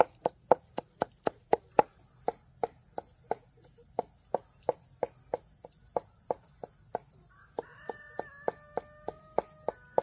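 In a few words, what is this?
knife chopping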